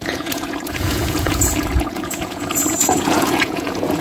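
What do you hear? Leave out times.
Tripe frying in ghee in a large metal pot, bubbling and sizzling while a metal ladle stirs it, with scattered clicks and knocks of the ladle against the pot.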